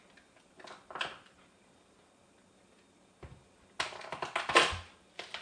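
A raw lamb's skull being forced open by hand: a knock about three and a half seconds in, then about a second of cracking and crunching bone, with more short cracks near the end.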